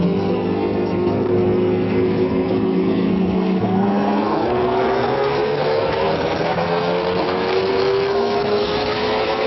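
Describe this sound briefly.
A car heard in two clips.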